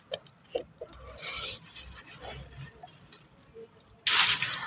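Leaves of a bitter gourd vine rustling faintly as a hand handles a gourd. About four seconds in, a sudden louder burst of rustling and tearing comes as the gourd is cut from the vine with scissors.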